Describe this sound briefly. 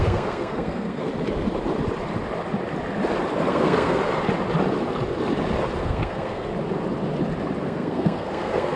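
Surf washing and breaking over shoreline rocks, with wind buffeting the microphone.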